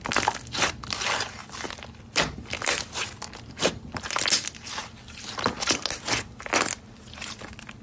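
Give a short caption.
Soft, glossy slime pressed and squeezed between fingers, giving an irregular run of sharp crackling pops and clicks as air trapped in it bursts.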